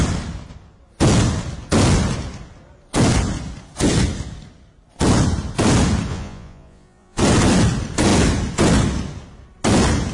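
A row of kathina, small gunpowder-packed iron mortars set in the sand, going off one after another as they are lit in turn. There are about eleven loud, sharp bangs, roughly one a second and sometimes in quick pairs, each dying away over about a second.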